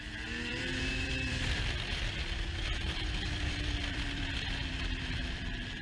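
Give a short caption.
Snowmobile engine riding on snow, its pitch rising and falling in short throttle swells.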